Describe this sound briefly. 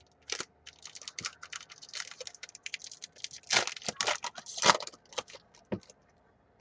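Foil wrapper of a 2015 Select AFL Champions trading-card pack crinkling and tearing as it is opened by hand.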